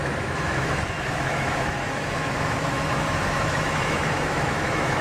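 BMW M3's 3.2-litre inline-six with a K&N cone-filter intake, idling steadily, heard close up from the open engine bay.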